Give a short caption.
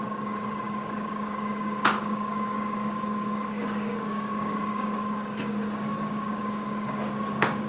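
Steady machine hum with a few sharp knocks and clanks spread through it, from work inside a steel shipping container.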